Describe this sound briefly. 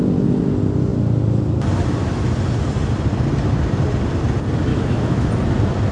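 Street traffic noise.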